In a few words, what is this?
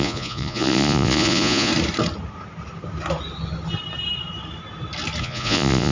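sewing machine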